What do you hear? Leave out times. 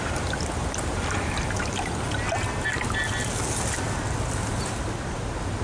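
Flour batter poured from a steel bowl into hot sugar syrup in an iron kadai.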